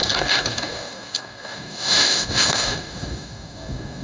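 A golf iron striking the ball once on an approach shot: a single sharp click about two-thirds of the way through, just after a soft rush of the swing.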